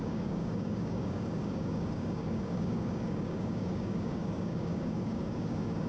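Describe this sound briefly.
Steady cabin drone of a Cessna P210 Silver Eagle's Rolls-Royce turboprop engine and propeller in cruise flight, heard from inside the cockpit. A few faint steady high tones run over the drone.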